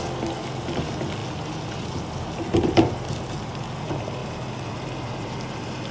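Chopped onion, garlic and ginger sizzling in oil in a nonstick pan as a wooden spatula stirs them, with a pair of louder spatula scrapes about two and a half seconds in.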